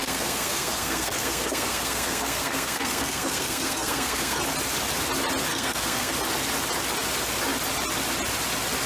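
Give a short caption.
Steady rain falling on leafy shrubs, an even hiss of many small drops striking the wet leaves.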